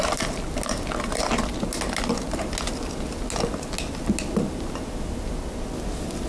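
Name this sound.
kitchen utensils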